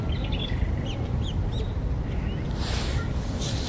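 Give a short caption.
Outdoor ambience: wind rumbling on the microphone.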